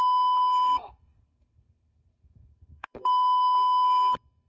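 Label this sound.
censor bleep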